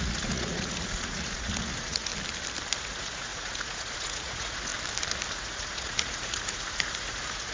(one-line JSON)
{"title": "Warmbad, South Africa - A Storm while camping", "date": "2016-10-31 21:30:00", "description": "Nokeng Eco Lodge. Equipment set up to record the Dawn Chorus the following day. EM172's on a Jecklin disc to SD702", "latitude": "-25.29", "longitude": "28.46", "altitude": "1059", "timezone": "Africa/Johannesburg"}